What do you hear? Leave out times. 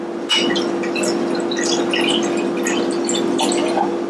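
Freshly poured dark beer fizzing in a glass: scattered faint pops and ticks of the settling foam over a steady low hum.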